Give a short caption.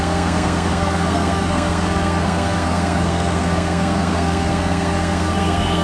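Concrete pump truck's diesel engine running with a steady low drone, driving the hydraulics as the boom unfolds and swings into position.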